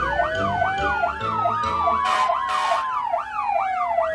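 Emergency sirens sounding together: a fast yelp siren sweeping up and down about three times a second over a slower wailing siren that rises and falls. Two short hisses come around the middle.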